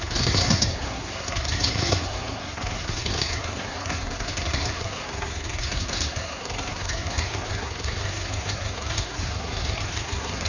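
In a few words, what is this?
tractor engine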